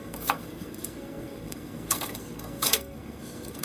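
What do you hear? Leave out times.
A chisel and a steel square clicking and tapping against a wooden block.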